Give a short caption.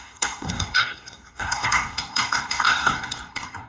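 Small chrome covers being pushed onto a toilet seat's mounting brackets on a ceramic toilet: a scattered run of light metallic clicks and short clinks.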